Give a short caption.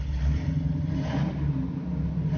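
A 1970 Boss 302 Mustang's V8 runs through FPA headers, a Dr. Gas X-pipe and SpinPro mufflers.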